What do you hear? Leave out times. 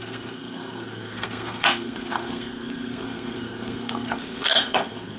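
Hand work at a workbench: a marking knife scratching around the edge of a wooden bow-tie key to score its outline, with about eight sharp clicks and taps from handling the knife and the workpiece.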